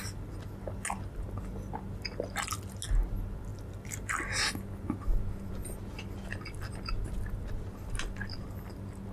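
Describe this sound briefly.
A person chewing and biting food close to the microphone.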